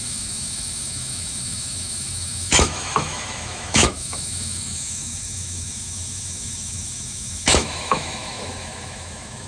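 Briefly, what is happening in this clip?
Pneumatic actuator of a rotary-valve piston filling machine cycling on a short, slow stroke.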